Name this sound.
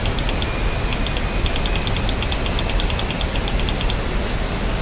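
computer mouse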